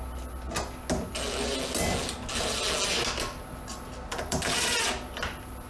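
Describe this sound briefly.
Cordless drill-driver running in short bursts as it drives in the screws of a plastic inverter cover, with clicks and knocks from handling.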